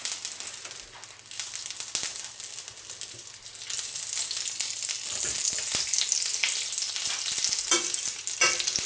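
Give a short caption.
Chunks of bear fat sizzling as they melt in a hot cast-iron skillet and are pushed around with a spatula.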